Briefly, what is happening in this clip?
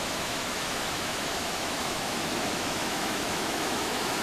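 Stream water rushing steadily, an even hiss without breaks.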